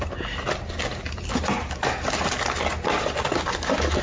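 Trading-card packaging being handled: a cardboard box and a printed sleeve of booster packs giving scattered taps, knocks and crinkles, with sharper knocks about two and three seconds in.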